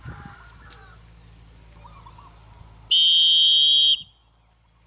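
A falconry recall whistle blown once, a shrill steady blast of about a second, calling an eagle owl in to fly back to its handler.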